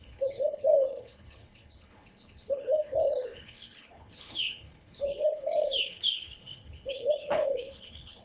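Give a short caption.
Cage birds calling.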